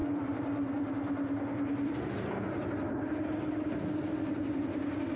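Boat engine running steadily, a loud drone with a constant hum whose pitch steps up slightly about two seconds in.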